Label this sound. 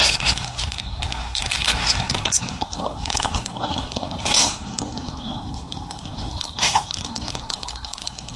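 ferro rod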